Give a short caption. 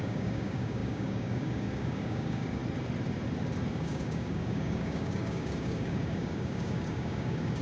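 MAN D2066 turbo-diesel engine of a Neoplan Starliner coach, heard from inside the cabin running at road speed: a steady low drone under tyre and road noise.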